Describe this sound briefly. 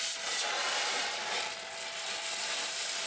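Oxy-fuel cutting torch cutting through sheet steel.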